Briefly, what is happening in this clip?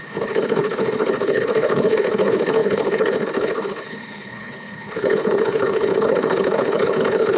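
Metal lathe cutting a metal workpiece in repeated passes.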